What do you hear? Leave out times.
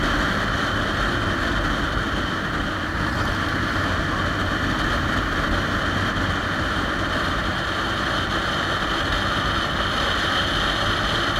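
Steady wind rush and road noise from a 2013 Triumph Rocket 3 Touring riding at an even cruising speed, with its three-cylinder engine running underneath. The wind is on a handlebar-mounted microphone.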